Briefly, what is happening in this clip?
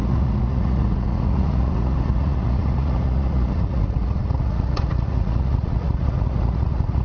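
Harley-Davidson Sportster V-twin engine running under way.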